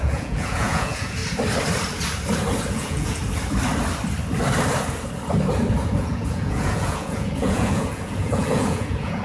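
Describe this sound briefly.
Autorack freight cars of a slow-moving train rolling past: a steady rumble with frequent irregular clanks and clicks from the wheels on the rails.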